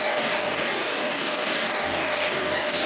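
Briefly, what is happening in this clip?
Housmile handheld UV-C vacuum cleaner running steadily as its nozzle is moved over a woven rug: an even, loud rush of air over a steady motor whine. It has good suction and is not overly loud, but it's got some sound to it.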